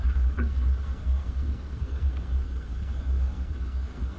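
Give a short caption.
Subaru Outback H6 crawling over rutted mud: a steady low rumble from the car, broken by several heavy thumps and knocks as the body and suspension hit bumps.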